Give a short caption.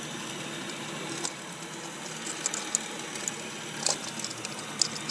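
Underwater clicking and crackling from crabs crawling over each other and the wire of a crab pot: many sharp, irregular clicks over a steady low hum.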